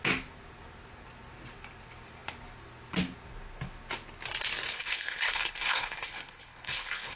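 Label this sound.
card pack wrapper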